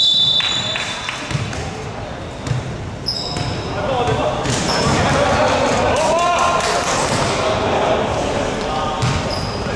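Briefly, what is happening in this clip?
A basketball game on a hardwood court in a large indoor hall: the ball bouncing, sneakers squeaking on the floor and players calling out.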